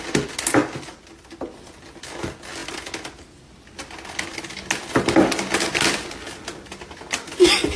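Thin clear plastic cupcake container crackling and clicking irregularly under a cat's paws as it presses down on the lid, with louder pops about five and a half seconds in and near eight seconds.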